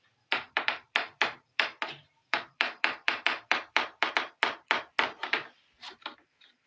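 Hard plastic toy pieces clicking and tapping: about twenty sharp taps in quick succession, roughly three a second, with a softer scraping sound near the end.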